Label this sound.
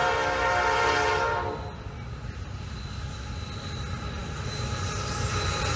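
train horn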